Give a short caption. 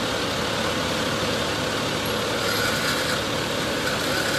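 Rotary swaging machine running with a steady, loud mechanical drone, swaging an aluminium heat-transfer tube fed into it by hand.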